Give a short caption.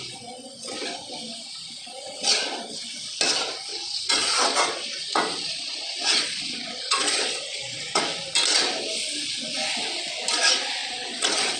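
Metal spatula scraping and clacking against a metal kadhai as spiced cauliflower and potato pieces are stirred, over a steady sizzle of frying.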